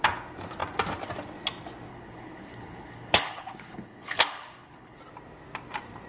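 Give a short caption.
Irregular sharp clacks and knocks of a white plastic hand-crank spiralizer being handled and moved.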